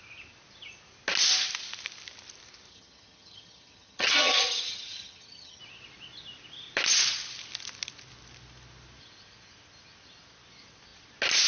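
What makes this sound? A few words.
rifle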